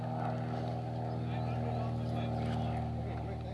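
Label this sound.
vehicle engine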